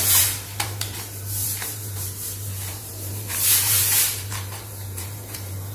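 Plastic 3x3 puzzle cube being turned by hand: two short rasping flurries of turns, at the start and about three and a half seconds in, with a few sharp clicks between, over a low steady hum.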